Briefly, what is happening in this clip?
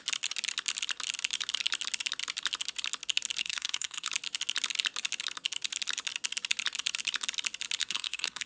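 Fast, continuous typing on a DriftMechanics Austin mechanical keyboard fitted with lubed Kailh Box Jade clicky switches in an aluminium plate, under GMK keycaps: a dense run of sharp, crisp clicks, broken by a few brief pauses.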